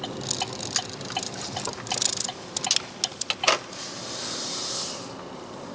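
Car interior sounds while driving: a faint regular ticking about three times a second, with bursts of hiss and a few sharp clicks, then a longer hiss about three and a half seconds in.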